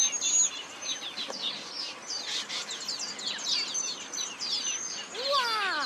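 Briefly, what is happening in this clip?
Taveta weaver chattering: a dense, continuous stream of fast, high-pitched notes mixed with short arching whistles.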